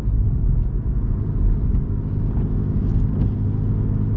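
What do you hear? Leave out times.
Engine and road rumble heard from inside the cabin of a Vauxhall Corsa cruising steadily at about 30 mph.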